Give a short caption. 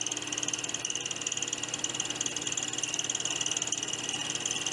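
Milling machine spindle running while a cutter is hand-fed with the quill into a metal part, a steady grinding cutting noise that grows stronger over the cut.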